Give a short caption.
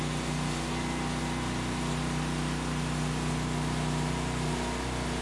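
Woodland Mills HM130 bandsaw mill's petrol engine idling steadily.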